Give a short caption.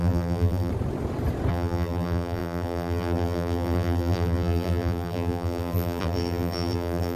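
A steady low engine rumble.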